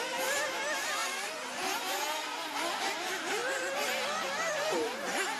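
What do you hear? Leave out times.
Several nitro RC buggies' small glow-fuel two-stroke engines revving as they race around the track, several high-pitched whines overlapping and constantly rising and falling with throttle.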